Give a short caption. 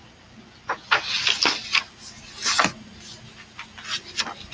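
A man's soft breaths and small mouth clicks during a quiet pause, over a faint steady hum.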